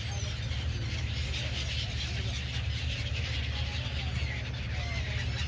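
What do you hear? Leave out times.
A large flock of gulls calling continuously, many short high squealing cries overlapping, over a steady low drone.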